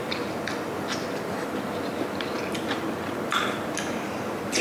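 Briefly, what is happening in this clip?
A person eating sundae gukbap close to the microphone: wet chewing with several short, noisy breaths or slurps, and a few sharp clicks.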